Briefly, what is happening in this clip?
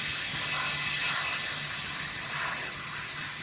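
Airbus A321-232's IAE V2500 turbofan engines at taxi power: a steady jet rush with a high whine, fading as the airliner moves away.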